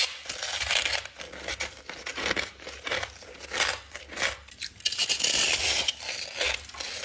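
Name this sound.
frost eating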